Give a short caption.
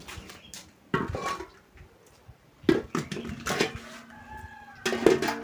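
Metal cooking pots and bowls knocking together as they are put down on the ground, three knocks.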